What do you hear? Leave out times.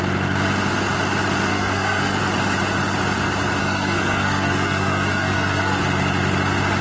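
Ebro 460 tractor's Perkins four-cylinder diesel running steadily while its mounted hydraulic crane swings and works the grapple.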